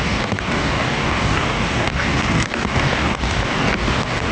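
Fairly heavy rain falling: a steady hiss with many irregular sharp taps of drops landing close by.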